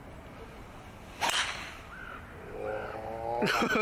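A golf driver strikes a ball off the tee with one sharp crack about one and a half seconds in. A drawn-out voice rises soon after, and people talk near the end.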